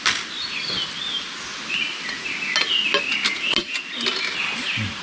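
Aluminium frying-pan lid of a Mini Trangia set being placed on the aluminium pot, giving a few sharp metallic clicks and clinks, the loudest just before the end. Birds chirp faintly in the background.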